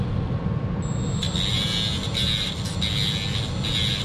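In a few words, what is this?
rotary tool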